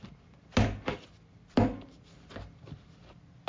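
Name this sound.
pizza dough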